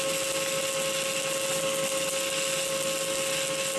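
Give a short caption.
Stick welding arc from a 2.5 mm ESAB OK 48.00 (E7018) low-hydrogen electrode burning steadily in an open root joint: a continuous, even crackling hiss with a steady tone underneath.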